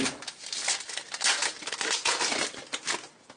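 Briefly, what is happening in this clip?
A trading-card pack wrapper being torn open and crinkled.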